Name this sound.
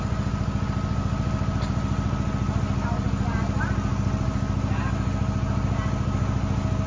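boat engine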